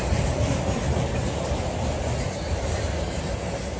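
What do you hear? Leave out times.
Freight train of autorack cars rolling past close by: a steady, loud rumble of steel wheels on the rails.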